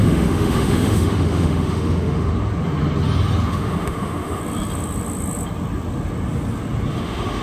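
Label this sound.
vehicle engine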